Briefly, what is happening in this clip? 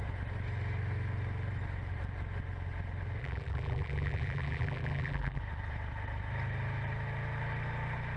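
A 2007 Buell XB9SX's air-cooled V-twin running through its stock (original) exhaust while the bike is ridden through bends.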